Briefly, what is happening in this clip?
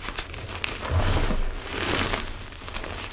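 Gloved hands squeezing and crushing gym chalk mixed with cornstarch in a bowl.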